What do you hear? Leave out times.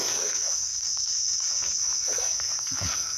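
Water splashing and sloshing as a hooked fish thrashes at the surface and a man wades through the water.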